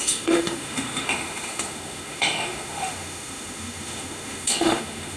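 Metal spatula knocking and scraping against a steel kadai while fried boras are lifted out of shallow frying oil, with a faint oil sizzle underneath. About five sharp, ringing metal knocks, the loudest about half a second in and a quick double knock near the end.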